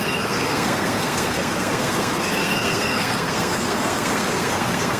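Outdoor nature ambience: a steady hiss like falling rain or water, with a short arching whistled bird call that comes back about every three seconds.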